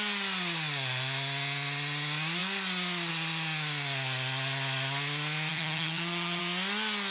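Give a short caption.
Two-stroke chainsaw running at full throttle while cutting an oak log. Its pitch repeatedly sags as the chain bogs down in the wood and rises again as it frees.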